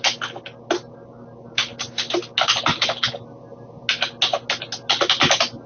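Typing on a computer keyboard: three quick runs of key clicks separated by short pauses.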